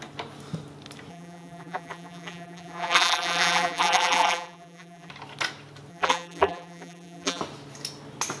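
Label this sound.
impact tool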